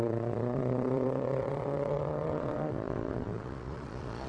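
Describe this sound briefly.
Mercedes-Benz 230E's 2.3-litre four-cylinder engine heard through an aftermarket stainless catback exhaust with a remote cutout valve. First the car accelerates away.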